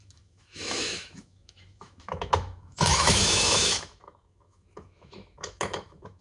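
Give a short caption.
Cordless drill with a socket spinning out the door-panel bolts in short runs.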